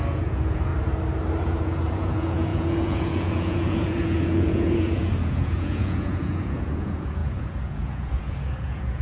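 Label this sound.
locomotive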